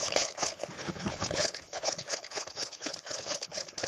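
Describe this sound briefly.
Irregular crunching and rustling from a player moving on foot through tall grass and over gravel, with clothing and gear brushing against the camera.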